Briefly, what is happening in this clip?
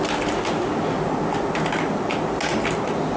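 Computer keyboard typing: scattered, fairly soft key clicks over a steady low hum.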